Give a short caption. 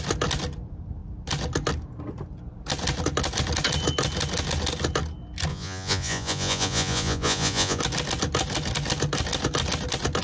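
Manual portable typewriter being typed on.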